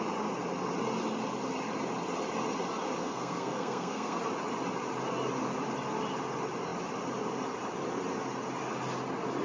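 Steady rushing and splashing of river water churned by a wildebeest herd crossing.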